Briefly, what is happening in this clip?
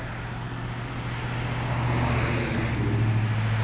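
Single-engine F-16C fighter jet taxiing, its turbofan running at low power with a jet hiss and a low drone.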